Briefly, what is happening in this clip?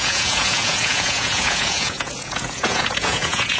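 Hot oil sizzling in a cast-iron fish-shaped sizzler platter as a whole fish fries: a steady hiss that jumps in level at several cuts.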